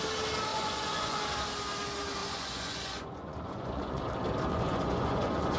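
Large circular sawmill blade cutting lengthwise through a log with a dense, high hiss and a faint whine, which stops abruptly about two and a half seconds in as the cut ends. A lower, rougher mechanical rumble of the sawmill machinery then builds.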